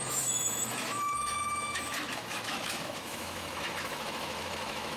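Automated side-loader garbage truck running, its engine a steady low hum under broad mechanical noise as its arm lifts a wheelie bin, with a brief high tone about a second in.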